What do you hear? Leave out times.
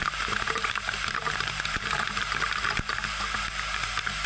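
JTEKT FH500J horizontal machining center slot-milling 4140 steel with an end mill at 3,000 rpm and 330 mm/min feed, cutting a 38 mm deep slot. A steady spraying hiss runs throughout.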